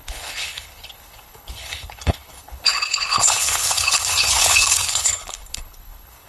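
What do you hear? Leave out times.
A spatula scraping and folding crumbly cookie dough in a glass bowl, with soft scrapes and taps against the glass.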